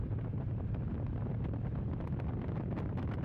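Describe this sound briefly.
Wind rushing over a phone microphone on a moving motorcycle, mixed with the motorcycle's running engine and road noise.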